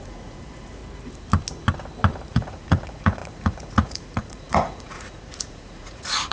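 Kitchen knife slicing down through a slab of honeycomb on a wooden cutting board: a run of crisp crackling clicks, about three a second, as the wax cells give way, the loudest one near the end of the run, then a short wetter crackle.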